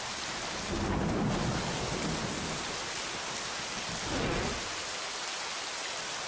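Thunderstorm: steady heavy rain that starts suddenly, with a loud roll of thunder about a second in and a second, shorter one about four and a half seconds in.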